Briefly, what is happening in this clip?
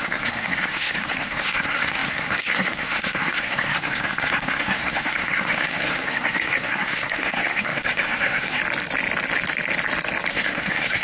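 Fish stew bubbling in a metal pot over a wood fire: a steady simmering hiss with many small pops and crackles.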